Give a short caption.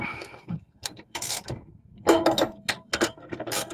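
Hand ratchet wrench clicking as it is worked back and forth on a brake caliper bolt.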